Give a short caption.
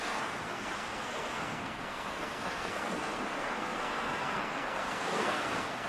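Small sea waves breaking and washing over a bank of stranded seaweed at the shoreline.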